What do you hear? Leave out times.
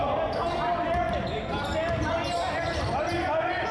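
Many voices of players and spectators talking and calling out indistinctly, echoing in a large gymnasium, with a basketball bouncing now and then on the hardwood court.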